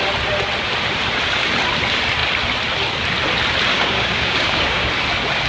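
Swimmers splashing through the water of a pool, a steady wash of churning water noise.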